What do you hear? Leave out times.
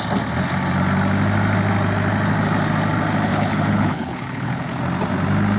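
JCB 3DX backhoe loader's Kirloskar diesel engine running loudly.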